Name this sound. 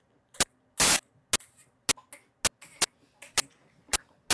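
clicks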